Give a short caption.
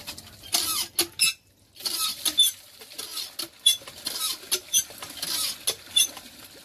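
Cast-iron village hand pump worked stroke after stroke.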